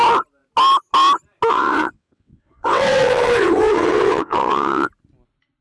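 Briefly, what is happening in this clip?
A person's voice making loud, distorted vocal noises in bursts.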